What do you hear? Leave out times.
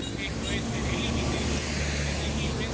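Car horns honking in rapid repeated toots, a honking protest.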